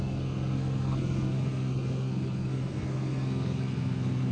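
Steady drone of a single-engine light airplane's engine and propeller in flight, heard from inside the cabin.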